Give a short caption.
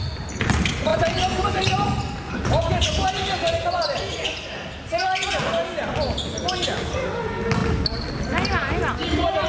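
Basketball bouncing on a wooden gym floor during play, with players' voices calling out, echoing in a large gymnasium hall.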